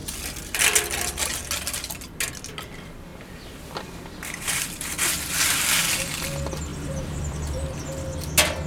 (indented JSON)
{
  "title": "Via Porta della Croce, Serra De Conti AN, Italia - Wheelbarrow Resonance",
  "date": "2018-05-26 15:30:00",
  "description": "You can hear nice sounds obtained by falling leaves on a wheelbarrow and the results are quite interesting.\n(binaural: DPA into ZOOM H6)",
  "latitude": "43.54",
  "longitude": "13.04",
  "altitude": "208",
  "timezone": "Europe/Rome"
}